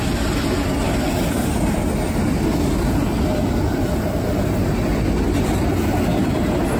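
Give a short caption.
Loaded autorack freight cars of a CSX train rolling past close by: a steady, loud rumble of steel wheels on rail, with a few brief high-pitched wheel squeals.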